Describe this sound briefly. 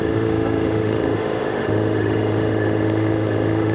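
Bullit Hero 125 motorcycle's 125 cc engine running at a steady cruise while riding.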